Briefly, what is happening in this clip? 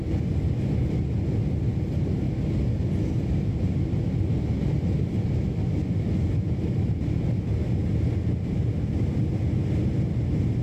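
Steady low drone of the cabin noise inside a Boeing 747-8 airliner, the even sound of its four GEnx engines and the airflow, unchanging throughout.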